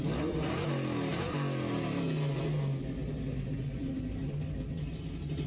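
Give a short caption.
Ford 390 big-block V8 with a roller cam in a 1968 Mustang GT, freshly started and running loud through its exhaust.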